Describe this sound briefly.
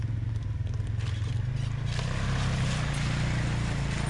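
ATV engine running steadily while riding a muddy trail, its pitch rising and falling a little with the throttle.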